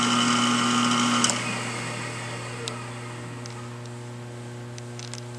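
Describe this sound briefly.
Buehler Beta grinder-polisher with its Vector power head, running over a steady low hum.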